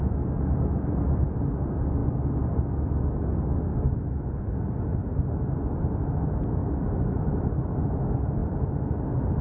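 Steady road and engine noise inside a moving car's cabin: an even low rumble.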